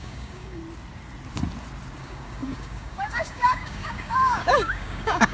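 Voices shouting and squealing at a distance from about halfway through, over a low outdoor hum, with one short dull thump about one and a half seconds in.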